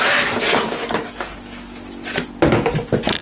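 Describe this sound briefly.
Cardboard packaging being handled: the scrape and rustle of a cardboard box insert being pulled about.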